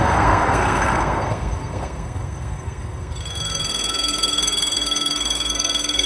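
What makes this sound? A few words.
train, crossing bell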